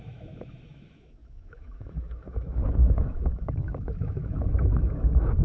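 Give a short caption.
Scuba diving breathing heard underwater: a regulator hissing on each inhalation.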